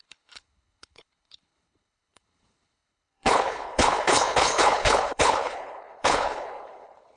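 A few faint handling clicks, then a Ruger SR1911 Officer Style .45 ACP pistol firing 185-grain standard-pressure rounds: a rapid string of about eight shots, the last after a short pause, each ringing out. The gun cycles through the whole load, its triple recoil spring controlling the slide.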